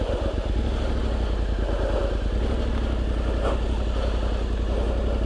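Yamaha Ténéré 700's parallel-twin engine running steadily at low revs, with no revving up or down.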